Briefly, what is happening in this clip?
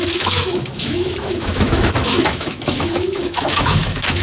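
Racing pigeons cooing.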